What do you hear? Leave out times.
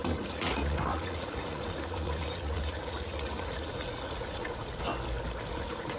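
Minced-meat and potato curry bubbling at a steady simmer in a steel pot.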